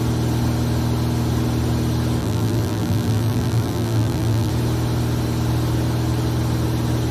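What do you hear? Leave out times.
Zlín 42 light aircraft's piston engine and propeller running steadily at constant power, an even tone with no change in pitch.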